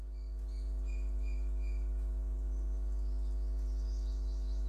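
Steady, loud low hum under a sustained chord of unchanging tones, with a few faint, high, evenly spaced chirps during the first two seconds.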